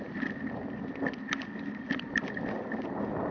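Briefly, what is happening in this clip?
Bicycle rolling over a cracked concrete-slab path, with irregular clicks and rattles as the wheels cross the slab joints and cracks, wind on the microphone and a steady hum underneath.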